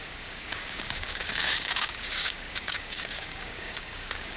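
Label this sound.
moose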